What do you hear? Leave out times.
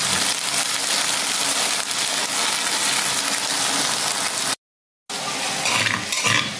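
Crickets frying in oil in a wok, a steady sizzle as they are stirred with a metal spatula.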